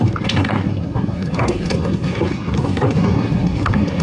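Low, steady rumble of a small fishing boat while a gill net is hauled in, with a few short knocks scattered through it.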